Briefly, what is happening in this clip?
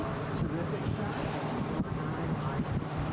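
Steady engine, road and wind noise heard from aboard a moving open-sided tour trolley, with voices underneath.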